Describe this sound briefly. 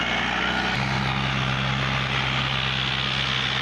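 New Holland Ghazi tractor's diesel engine running steadily under load, pulling a heavy trolley of sugarcane.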